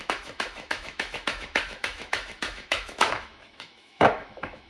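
Oversized tarot cards being shuffled by hand: a quick run of soft slaps and taps, about five a second, that stops a little after three seconds, followed by one louder slap about a second later.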